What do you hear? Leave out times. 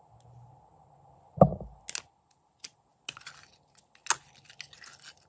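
Pink and blue slime being worked out of a plastic tub and stretched by hand.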